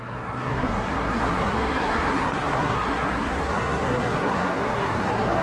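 Steady road traffic noise, a continuous hum of passing cars, fading in at the start.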